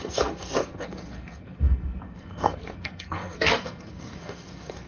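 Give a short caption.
Close-up eating sounds: noodles slurped from a spicy soup and chewed, in a string of short wet slurps and mouth noises.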